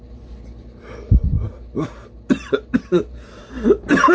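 A man coughing after inhaling from a cannabis vape pen: one cough about a second in, then a run of short coughs that grows loudest near the end.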